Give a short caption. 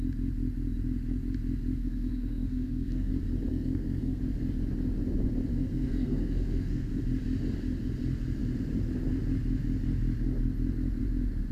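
Honda X4's 1284 cc inline-four engine running under way at low street speed, a steady low rumble.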